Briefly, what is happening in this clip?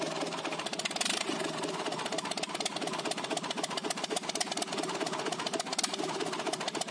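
Freshly rebuilt JCB Kirloskar 4R1040 four-cylinder diesel engine running steadily on its first run after the rebuild, with its rocker cover off.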